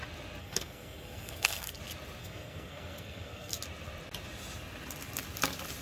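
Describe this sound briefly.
Crisp roasted skin of a pork hock cracking and tearing as gloved hands pull the meat apart on a wooden board. Scattered sharp cracks come at uneven intervals.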